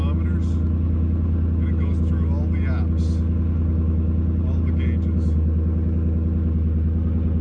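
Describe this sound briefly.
Ford Mustang GT 5.0-litre V8 with a Roush exhaust idling steadily, heard from inside the cabin.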